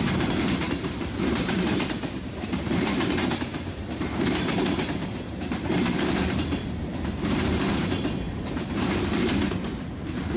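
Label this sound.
freight train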